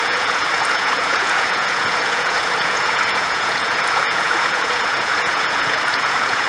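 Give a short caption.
A river flowing: a steady, even rush of moving water.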